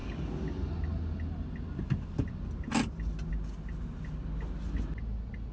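A car's interior at low speed, with a steady low engine and road rumble and small regular ticks about three a second, typical of a turn-signal indicator while the car pulls over. About two and a half seconds in there is a sharp click, the loudest moment, after two fainter clicks.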